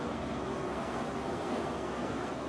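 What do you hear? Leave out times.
Diesel High Speed Train units running in the station: a steady engine rumble.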